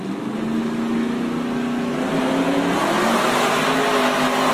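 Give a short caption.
Race car engine revving hard.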